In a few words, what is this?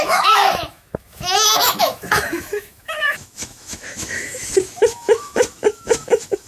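baby laughter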